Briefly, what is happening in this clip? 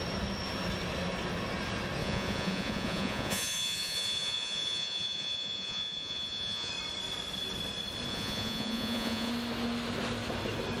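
Freight cars rolling past on a sharp curve, their steel wheel flanges squealing against the rail in long high-pitched squeals over the rumble of the wheels.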